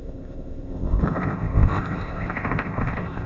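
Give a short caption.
Car driving over a rough gravel and sand desert track.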